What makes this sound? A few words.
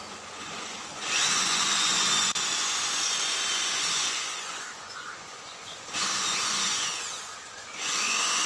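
drill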